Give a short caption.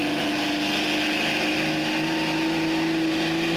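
Diesel pickup truck engine at full throttle pulling a weight-transfer sled.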